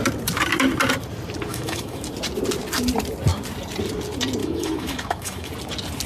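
Doves cooing in the background in soft, low, repeated coos, while dogs lap water from a bucket with small wet clicks. About a second in, the plastic bucket is set down with a sharp knock.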